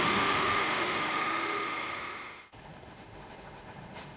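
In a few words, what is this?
blender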